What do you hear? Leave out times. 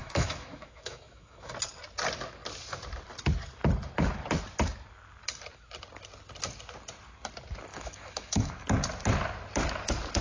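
Hammer driving nails to fasten vinyl siding to a house wall.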